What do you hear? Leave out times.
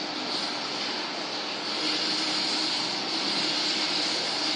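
Steady running noise of aquarium aeration: bubbles streaming from an air stone, with a low steady hum.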